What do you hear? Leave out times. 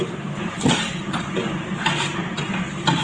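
Semi-automatic hollow concrete block machine.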